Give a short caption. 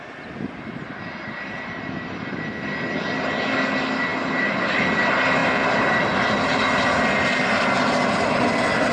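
Airbus A320 jet engines on landing approach. The sound builds as the airliner nears and passes, with a high whine that slides slightly down in pitch.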